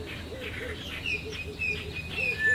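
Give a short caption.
Birds chirping outdoors.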